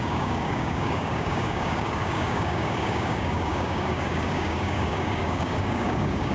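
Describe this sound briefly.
Caterpillar 352F hydraulic excavator's diesel engine running steadily under load as it digs ore and loads a dump truck, a loud continuous machine drone.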